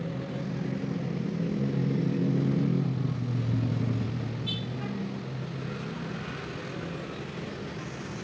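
Motorbike and car traffic passing on a narrow city street. One engine grows louder to a peak about two and a half to three and a half seconds in, then fades away. A brief high chirp sounds about four and a half seconds in.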